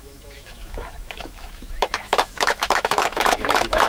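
A group of people clapping, starting about halfway through as a loud, irregular patter of hand claps.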